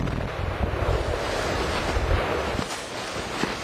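Aftermath of an ANFO blast in a levee: a loud, continuous rushing noise with many small sharp impacts as mud and debris come down, over a deep rumble that fades out about three seconds in.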